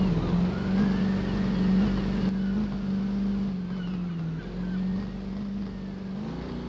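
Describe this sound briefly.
A car engine running steadily with a deep, even drone and low rumble.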